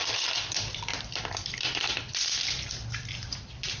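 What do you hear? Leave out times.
Dry dog kibble rattling and clicking in a plastic bowl as a baby's hand rakes through it, in several spells of dense small clicks with short pauses.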